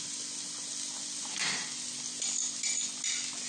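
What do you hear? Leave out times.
Chopped garlic sizzling as it fries in ghee in a pan.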